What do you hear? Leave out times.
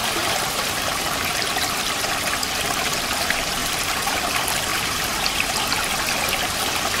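Shallow rocky stream running over stones: a soft, steady trickle and babble of water.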